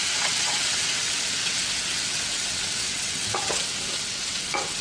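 Shrimp sizzling steadily in a frying pan as a wooden spatula turns them, with a few brief faint clicks a little past three and a half seconds in and again near the end.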